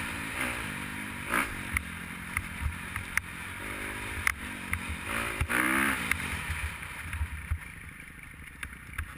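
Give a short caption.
Kawasaki KX250F four-stroke single-cylinder motocross engine on a dirt-track lap, revving up hard and dropping off again over and over as the rider works through the gears, with scattered knocks from the bike over the bumps.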